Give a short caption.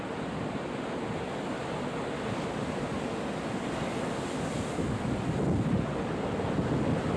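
Storm surf: heavy waves breaking and washing over a rocky breakwater in a continuous loud rush that swells and eases, with a few low thumps, and wind buffeting the microphone.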